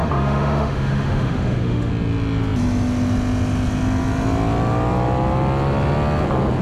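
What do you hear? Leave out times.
Ducati Streetfighter V4 Lamborghini's V4 engine through a Termignoni titanium exhaust, accelerating hard.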